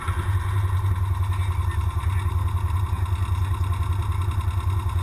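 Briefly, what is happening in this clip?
Side-by-side UTV's engine idling with a steady, fast low pulsing, heard from inside the cab.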